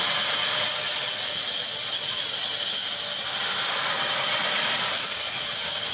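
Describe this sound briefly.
Large sawmill band saw cutting lengthwise through a log: a loud, steady, high hiss that shifts abruptly in tone a few times as the cut goes on.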